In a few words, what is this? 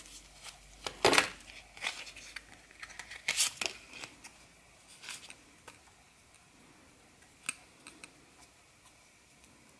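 knives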